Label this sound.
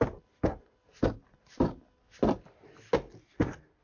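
knocking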